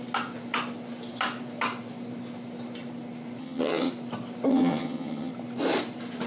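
Mouth sounds of someone eating: a run of sharp lip-smacking clicks, then two short breathy bursts about two seconds apart, with a brief low falling hum between them. A steady low electrical-type hum runs underneath.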